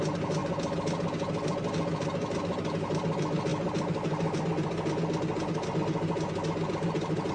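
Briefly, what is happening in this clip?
Laser engraver starting a raster engraving job on a glass bottle in a rotary attachment.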